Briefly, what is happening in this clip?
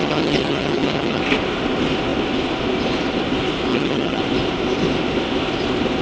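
Dairy milking-shed machinery running during milking: a steady, even mechanical noise with a faint constant tone through it.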